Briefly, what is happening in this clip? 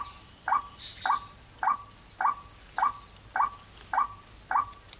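White-breasted waterhen (wak-wak) call played as a lure recording.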